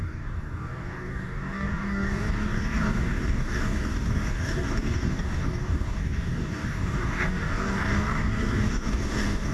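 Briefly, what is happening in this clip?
Snowmobile engine running under throttle as the sled travels a snowy trail, heard from the rider's seat.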